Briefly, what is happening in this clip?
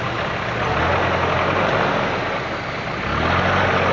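Off-road 4x4 engines working as the vehicles crawl through mud and ruts, the revs rising and falling several times.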